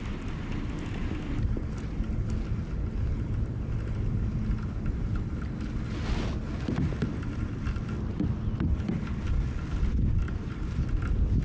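A baitcasting reel being cast and reeled in from a kayak: a faint steady whine over low wind and water rumble, a brief whir about six seconds in, then a handful of sharp clicks and knocks in the second half.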